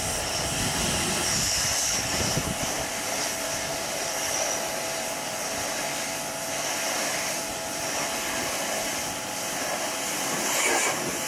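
Pressure washer running steadily, a motor hum under the hiss of its spray jetting from the lance onto plastic pool-enclosure panels.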